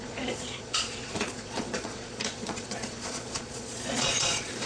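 Scattered light clicks and taps of handling noise, with two louder knocks close together about four seconds in.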